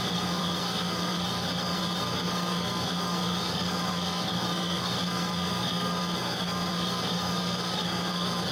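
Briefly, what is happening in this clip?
Crickets chirping steadily in a fast, even pulse over a constant low hum.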